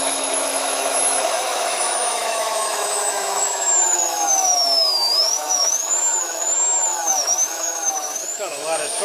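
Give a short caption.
1962 Electrolux Model C-A canister vacuum running with a steady hum, driving the air turbine of an Electrolux Turbo Rug Washer, a high-speed turbine geared down to turn the brush slowly.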